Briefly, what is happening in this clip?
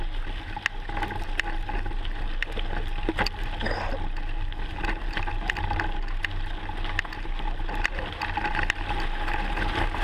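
A mountain bike riding over a rough gravel track, recorded from a camera mounted on the bike: a steady, loud rush of tyre noise, rattle and wind with many small clicks and knocks from stones and the bike's parts.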